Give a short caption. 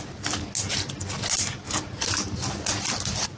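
Hands kneading, stretching and squishing clear slime mixed with lipstick and glitter.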